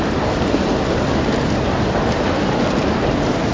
Sentrum, Oslo [hatoriyumi] - Stazione C.le, passi e voci di viaggiatori
Stazione C.le, passi e voci di viaggiatori
Oslo, Norway, 24 April 2012